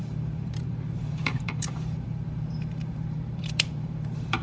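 A few short, sharp clicks from stationery being handled on a desk while planning, the loudest cluster near the end.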